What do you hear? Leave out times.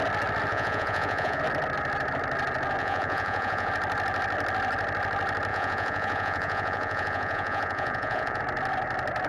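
Zetor 25 tractor's two-cylinder diesel engine running steadily while the tractor drives along, loud and close.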